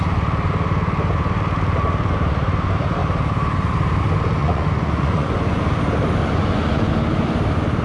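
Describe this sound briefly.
Small motor scooter engine idling steadily while stopped, with cross traffic passing.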